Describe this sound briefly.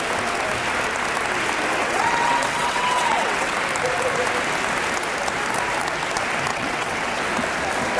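Audience applauding steadily after a choir performance.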